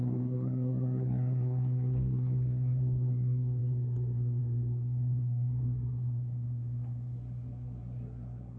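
Engine of a giant-scale RC model aircraft running steadily at high power, holding one pitch. It grows a little quieter near the end, then rises again.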